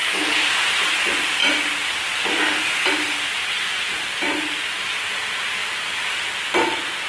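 Chopped tomatoes sizzling in hot oil in a nonstick pan while a steel ladle stirs them. The ladle scrapes and knocks against the pan several times, with the loudest knock near the end.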